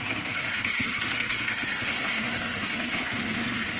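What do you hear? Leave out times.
Ducati Monster S4RS's Testastretta L-twin running through a Termignoni full exhaust system with the baffles removed.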